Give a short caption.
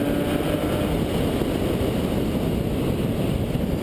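Porsche 911 GT3 RS's flat-six engine at full throttle on track, its pitch climbing through each gear and dropping sharply at every shift, over a steady rush of wind and tyre noise on the outside-mounted microphone.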